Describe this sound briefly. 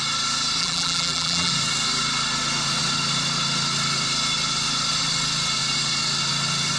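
Bartell walk-behind concrete saw with a Kohler Command PRO petrol engine running steadily while its blade cuts a joint in the new concrete floor: an engine hum under a steady high-pitched blade whine.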